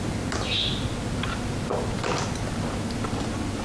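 A few faint, sharp clicks and ticks of a flathead screwdriver prying at a Dell G5 laptop's plastic bottom cover as its clip locks are worked loose. The two sharpest clicks come about two seconds in.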